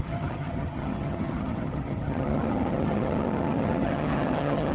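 Steady rumbling, rushing noise of wind buffeting the microphone, growing louder over the last two seconds.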